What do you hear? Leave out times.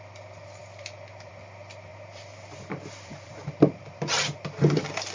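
Foil trading-card pack wrappers (Panini Optic Contenders basketball) being torn open and crinkled, with cards handled, in three spells of crackling.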